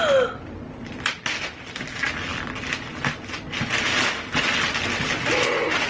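Wrapping paper being torn off a gift box: steady crinkling rustle broken by a few sharp rips.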